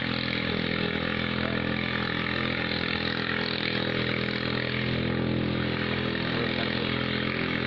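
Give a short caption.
Small single-cylinder petrol boat engine running steadily at a constant pitch, with no rise or fall in speed.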